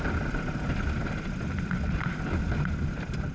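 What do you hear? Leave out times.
Cockpit sound of a Diamond HK36 Super Dimona motorglider rolling on a grass airfield: steady engine and propeller drone with wind noise and low rumble.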